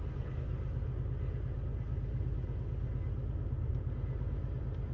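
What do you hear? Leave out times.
Vehicle engine running while driving, a steady low rumble.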